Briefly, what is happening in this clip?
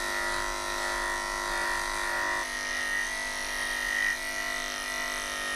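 Cordless electric pet clipper running steadily with a high buzzing hum as its blade cuts through a Persian cat's coat; the hum shifts a little a few times as the clipper's load changes.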